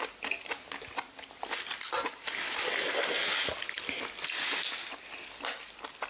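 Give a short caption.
Close-up mouth sounds of chewing razor clam meat.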